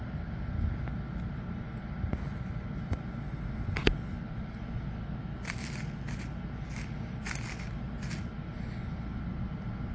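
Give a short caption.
Steady low background rumble.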